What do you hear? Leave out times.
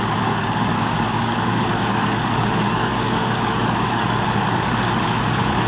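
A tractor-driven wheat thresher running steadily: the tractor's diesel engine working under load to turn the threshing drum, with a continuous mechanical drone.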